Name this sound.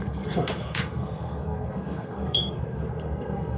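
water tap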